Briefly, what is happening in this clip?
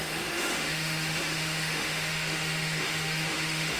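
Geeetech MeCreator 2 3D printer running a print.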